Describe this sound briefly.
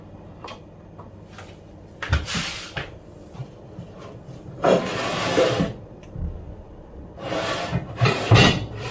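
Kitchen handling noises: scattered knocks and clicks of cupboard doors, drawers and cookware.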